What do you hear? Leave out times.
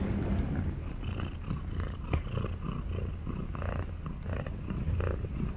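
Tabby kitten purring softly and steadily, a contented low rumble, with faint scattered clicks now and then.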